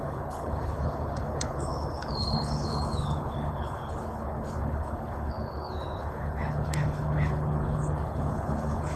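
Birds calling in the open air: a thin whistle that drops in steps, a shorter whistle a couple of seconds later, and a few short harsher calls near the end, over a steady low background rumble.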